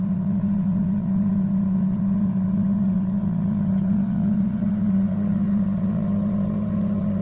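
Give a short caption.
Ferrari F430's V8 idling steadily through its twin pairs of exhaust tips just after start-up.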